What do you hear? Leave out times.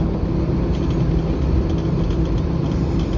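Steady cabin noise of an Airbus A321 taxiing, its jet engines at idle thrust, heard from inside the passenger cabin as an even drone with a low steady hum.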